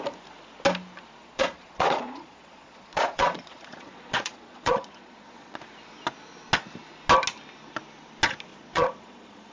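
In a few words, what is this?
knocking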